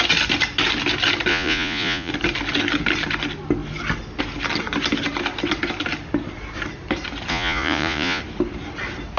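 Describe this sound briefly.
Wire whisk beating and scraping against a stainless steel bowl, mixing cocoa powder and flour into a wet egg yolk batter: a rapid, continuous clatter with a few brief pauses.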